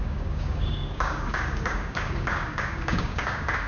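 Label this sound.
clicks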